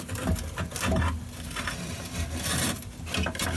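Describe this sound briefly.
Sheet-metal case of a 1978 L&R T-7 ultrasonic cleaner generator being handled as its front panel and chassis are worked loose and slid out of the housing: scattered metal clinks, knocks and scraping.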